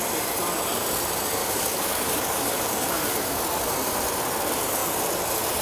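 1/14-scale RC construction machinery running: a steady, even mechanical noise with no distinct strokes or changes.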